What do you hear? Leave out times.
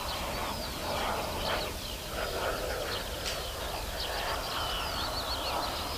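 Small birds chirping and twittering in quick, repeated short calls, over a steady low rumble of wind on the microphone.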